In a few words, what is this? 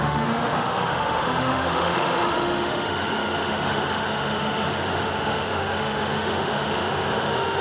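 wood chipper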